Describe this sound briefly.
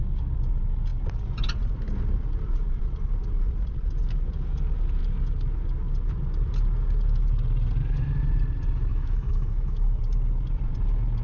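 Car driving slowly, heard from inside the cabin: a steady low rumble of engine and road noise with a few light clicks.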